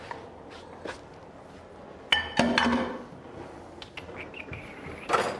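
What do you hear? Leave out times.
Metal tongs and a stainless steel skillet clinking and clattering as mushrooms are handled in the pan: a scatter of sharp clinks.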